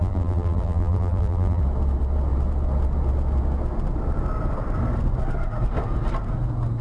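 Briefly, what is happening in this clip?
Dashcam recording of a car driving.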